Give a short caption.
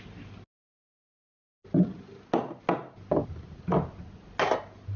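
Kitchen handling sounds.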